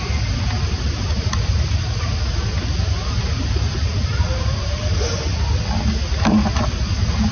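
Steady high-pitched drone of insects in the forest. A few short clicks and rustles come near the end.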